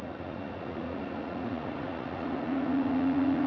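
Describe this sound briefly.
Siemens Taurus electric locomotive (ÖBB class 1116) pulling away.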